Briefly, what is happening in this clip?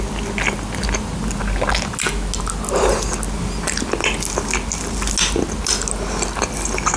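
Close-miked chewing and biting of grilled chicken, with many short wet mouth clicks and smacks at an irregular pace.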